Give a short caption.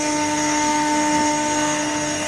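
Practical CNC router's 1.7 kW spindle turning an 8 mm single-flute up-spiral carbide bit at 20,000 rpm, cutting through 1-inch HDPE sheet at 150 inches per minute, with the vacuum table's two Gast R7100 regenerative blowers running underneath.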